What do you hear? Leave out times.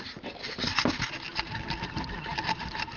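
A fishing reel rasping steadily while a hooked catfish is fought on a bent rod.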